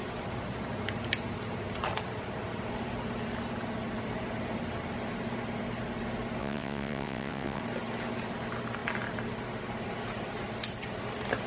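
Steady low mechanical hum, with a few light metallic clicks: two about a second or two in and two more near the end, as the steel hooks on a leather apron are handled.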